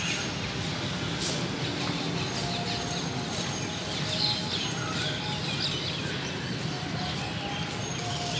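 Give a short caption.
Small birds chirping now and then over a steady outdoor hiss.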